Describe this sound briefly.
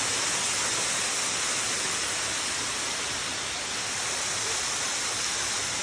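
Steady rush of a waterfall on a forest creek, falling water making an even hiss.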